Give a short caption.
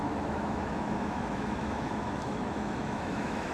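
Steady background rumble and hiss with a faint low hum, unchanging throughout.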